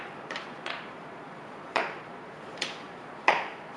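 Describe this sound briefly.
Kitchen utensils tapping and clinking on hard surfaces: about a dozen sharp, irregular taps, each with a short ring.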